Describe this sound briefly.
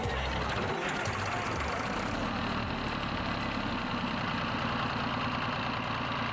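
Tractor engine starting and settling into a steady run.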